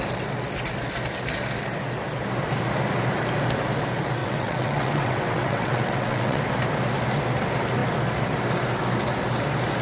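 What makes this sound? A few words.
model train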